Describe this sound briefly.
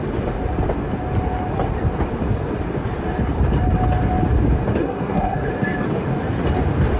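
Passenger carriages of a steam train running over jointed track, heard from an open carriage window: a steady rumble with wheels clattering over the rail joints. Brief high squeals from the wheel flanges recur several times as the train takes tight curves.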